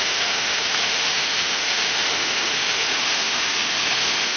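Many water jets of a large fountain splashing down into its basin: a steady, even hiss of falling water.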